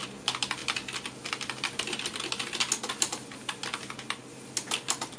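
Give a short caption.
Computer keyboard and mouse clicking over a steady hum.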